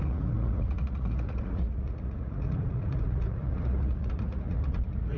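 Car cabin noise while driving: a steady low engine and road rumble, with a hum that swells for a second or so midway and a scatter of light ticks.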